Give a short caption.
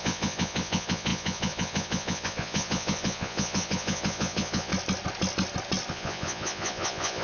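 Lister D single-cylinder stationary engine running steadily with a rapid, even exhaust beat.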